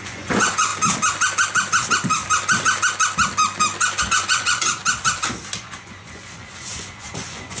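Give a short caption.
A labradoodle chewing a plush squeaky toy.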